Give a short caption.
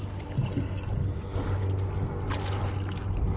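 Wind buffeting the microphone over a steady low rumble, with water moving around a small boat's hull.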